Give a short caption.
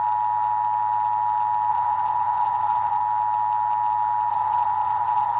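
Emergency Alert System attention signal: two steady tones sounding together as one unbroken alarm, announcing an emergency bulletin.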